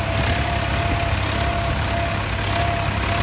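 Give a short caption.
Swaraj 963 FE tractor's diesel engine running steadily while pulling a plough through a field, with a steady whine over the engine rumble.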